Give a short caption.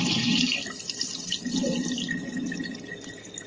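Dirty mop water pouring from a mop bucket's drain spout into a stainless steel kitchen sink.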